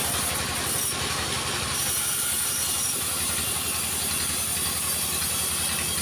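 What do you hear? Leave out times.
Engine of a small portable log sawmill running steadily.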